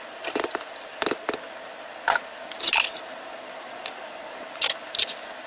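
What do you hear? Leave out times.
Irregular sharp metallic clinks and clanks of hand tools, sockets and loose bolts and caps against a bare 4.8 L LS V8 engine block during teardown. The clinks come singly or in quick clusters, with short pauses between them.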